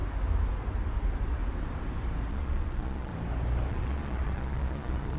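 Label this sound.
traffic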